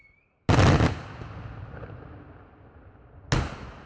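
Daytime aerial fireworks shells bursting overhead. A high whistle fades out at the start, then a very loud double bang comes about two-thirds of a second in, with a long rolling echo, and another sharp bang follows near the end.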